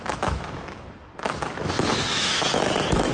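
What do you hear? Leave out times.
Fireworks castillo by Pirotecnia Tomás: a dense, continuous barrage of crackling and banging shells.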